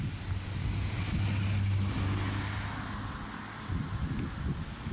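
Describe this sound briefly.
Wind buffeting the microphone in uneven gusts.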